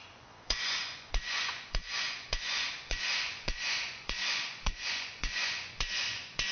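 A hammer strikes a cam bearing installation tool, driving a bimetal cam bearing into its bore in a 428 Ford FE engine block. It gives one light tap, then a steady run of strikes a little under two a second, each with a brief metallic ring.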